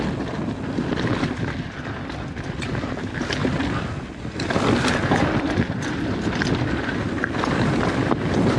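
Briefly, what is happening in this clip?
Mountain bike rolling fast over loose dirt and gravel, heard from a handlebar-mounted camera. Tyre noise and wind rushing over the microphone run throughout.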